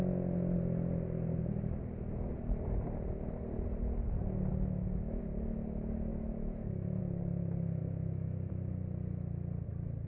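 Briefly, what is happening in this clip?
Motorcycle engine running under way.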